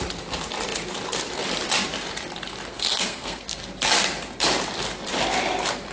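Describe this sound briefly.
Plastic wrapping crinkling and rustling as a miniature toy kitchen set is unwrapped by hand.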